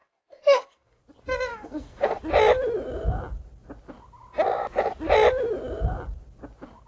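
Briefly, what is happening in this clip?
Roosters clucking and calling: a run of short, quick clucks first.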